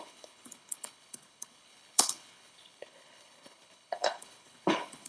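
Computer keyboard keystrokes: soft, irregular taps with a few louder key presses as a line of code is typed.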